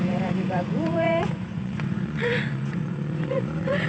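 A motor vehicle engine running with a steady low hum. Over it, a woman's voice sounds in short pitched phrases in the first second and a half, then in a few brief sounds later.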